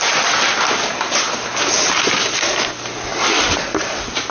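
Irregular paper rustling and handling noise, with a few light knocks.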